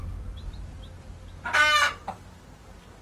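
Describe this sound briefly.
A hen calling.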